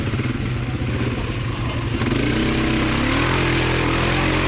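ATV engine running under throttle, its pitch rising about two seconds in and again a little later as it speeds up.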